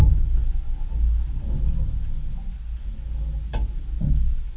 contact microphones on a piece of thrown away fence found in the forest